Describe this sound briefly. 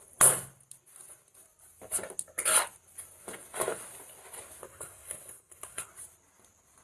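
Cardboard shipping box being opened by hand: flaps and tape rustling and scraping, with sharp knocks of the box against the table.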